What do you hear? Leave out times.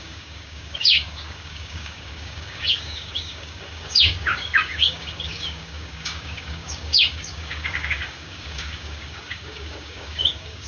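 A flock of small aviary birds chirping and calling.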